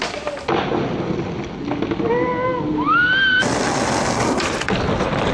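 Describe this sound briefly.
Skateboard wheels rolling on asphalt, broken by sharp clacks of the board popping, flipping and landing, several times over.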